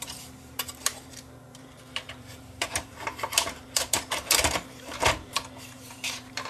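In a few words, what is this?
tape deck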